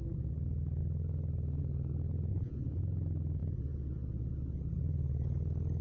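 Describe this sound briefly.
Yamaha MT-07's 689 cc crossplane parallel-twin engine running steadily at low revs in slow traffic.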